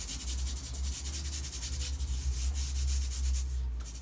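Rapid back-and-forth rubbing of a paper tape backing over kinesiology tape stuck to the skin of the thigh, a dry scratchy rasp, done to warm and activate the tape's adhesive. It runs over a low rumble and stops just before the end.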